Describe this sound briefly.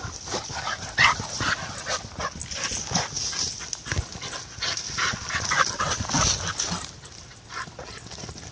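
A Brittany spaniel puppy and another young dog play-fighting.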